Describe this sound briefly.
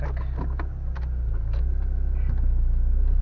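Car cabin noise while driving.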